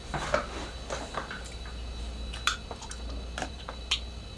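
Scattered light clicks and taps of someone shifting and handling things at a desk, over a steady low hum and a faint high whine.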